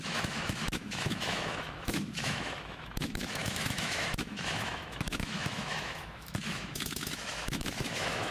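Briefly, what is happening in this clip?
Battle-reenactment gunfire with blanks: bursts of machine-gun fire mixed with rifle shots, loud, dense and almost continuous.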